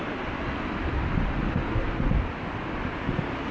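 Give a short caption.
Road traffic on a busy multi-lane street.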